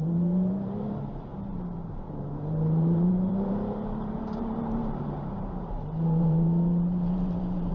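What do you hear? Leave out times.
Nissan 370Z's 3.7-litre VQ37 V6, heard from inside the cabin, accelerating hard.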